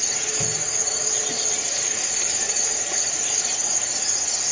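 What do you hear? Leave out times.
A chorus of field insects calling.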